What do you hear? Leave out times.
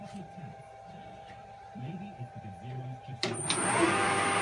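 Harrison M300 lathe started on its VFD.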